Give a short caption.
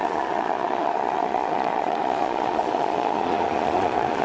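Model diesel locomotive with a train of tank wagons running past on model railway track.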